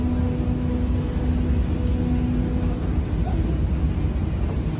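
A ship's machinery running: a steady low rumble, with a steady hum over it that stops about two and a half seconds in.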